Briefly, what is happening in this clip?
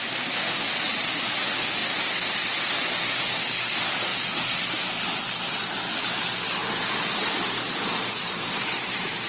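Steady rush of sea water breaking along the bow of a ship steaming at about 11 knots, mixed with wind on the microphone.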